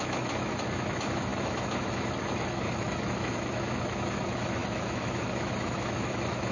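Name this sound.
truck engine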